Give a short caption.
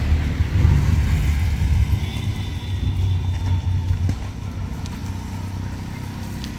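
Low engine rumble of a passing motor vehicle.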